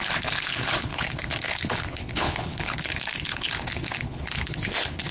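Foil packet and clear plastic bag crinkling and crackling as they are handled and torn open by hand, a dense run of irregular crackles that grows sparser in the second half.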